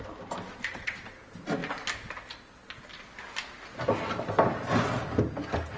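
Small screws and a metal drawer runner clicking and knocking as they are handled. About three and a half seconds in, a cordless drill-driver runs in short bursts, driving small screws through the runner into the cabinet side.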